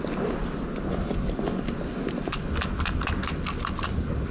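A spice shaker is shaken over fish fillets in a pan. About two and a half seconds in comes a quick run of about nine light taps, some six a second.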